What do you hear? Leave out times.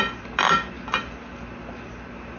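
Spoon clinking and scraping against a plate as food is scooped: about five sharp clinks.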